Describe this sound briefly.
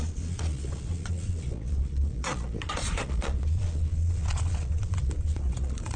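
Plastic toiletry jars and packs being picked up, handled and set into a plastic shopping basket: irregular clicks, taps and knocks.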